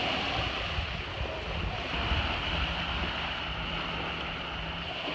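Small waves breaking and washing up on a sandy beach, a steady surf wash. Wind rumbles on the microphone underneath.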